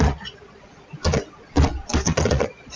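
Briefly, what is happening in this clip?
Computer keyboard typing in short irregular bursts of keystrokes, with brief pauses between the bursts.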